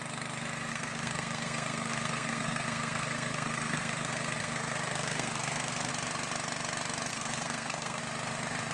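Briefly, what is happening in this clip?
Small engine running steadily, driving a floating fish-feed pellet extruder while it turns out pellets.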